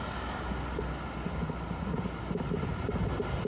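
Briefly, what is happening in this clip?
City street ambience on a busy sidewalk.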